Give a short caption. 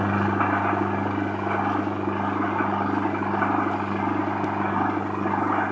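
Electric gearmotor of an underground swing-gate operator running steadily with a low hum as it drives the gate leaf closed during the control panel's travel-learning cycle.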